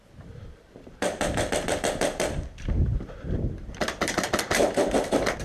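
HPA-powered airsoft rifle, an Ares Amoeba AM-013 with a PolarStar Jack engine, firing two rapid bursts of sharp shots: the first about a second in, the second about three and a half seconds in, each lasting well over a second.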